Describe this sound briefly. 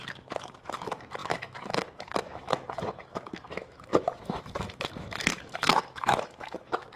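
Doberman eating raw meat and fruit off a plate right by the microphone: a continuous run of irregular wet chewing, licking and smacking.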